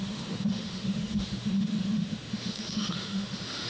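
Scratchy rustling and a few light knocks of something being handled close to the desk microphone, loudest about a second in.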